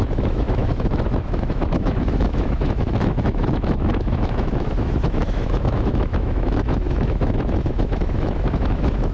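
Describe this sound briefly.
Steady wind rush on the microphone of a Honda GL1500 Gold Wing motorcycle cruising at road speed, with the bike's engine and tyre noise underneath.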